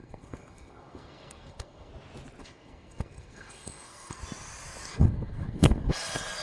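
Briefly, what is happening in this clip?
A few sharp knocks.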